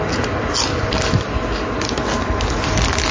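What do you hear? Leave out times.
Crackling and crunching of potato chips and their foil-lined Lay's packet being handled by fingers: a run of sharp, irregular crackles.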